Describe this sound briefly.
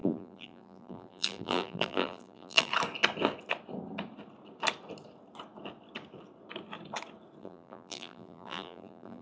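Chewing and biting into crispy fried pork, with irregular crunches throughout.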